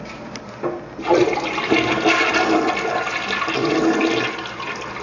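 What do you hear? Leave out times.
Toilet flushing: a few light clicks.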